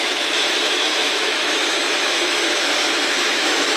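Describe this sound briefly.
EF66 electric locomotive rolling slowly past.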